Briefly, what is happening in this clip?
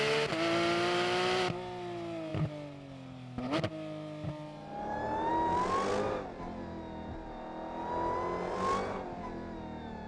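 Porsche 911 GT3 RS's naturally aspirated flat-six revving high under acceleration.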